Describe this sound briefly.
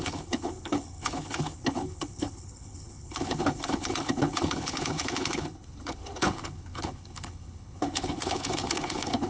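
1964 Hermes Ambassador manual typewriter being typed on.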